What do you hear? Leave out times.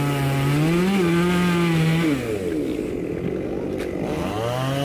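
Chainsaw running at high revs through a series of cuts into a tree trunk.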